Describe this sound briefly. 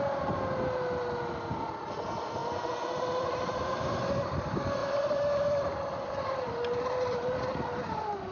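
Sur-Ron electric dirt bike under way.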